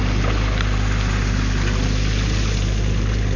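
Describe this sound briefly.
Compact excavator's diesel engine running steadily while its bucket digs through a beaver dam in a stream.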